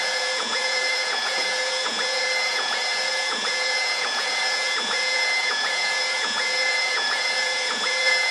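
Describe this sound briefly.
Inkcups DirectJet 1024 UV LED rotary bottle printer running a print: the inkjet carriage shuttling back and forth over the bottle. A steady machine whine that pulses at an even, repeating rhythm.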